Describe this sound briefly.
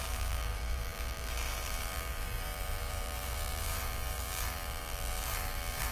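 Electric beard trimmer buzzing steadily as it is run over the neck to trim in the beard neckline.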